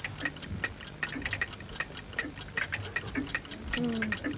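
Game-show countdown clock ticking quickly and evenly, about four ticks a second, as the timer runs down its last seconds.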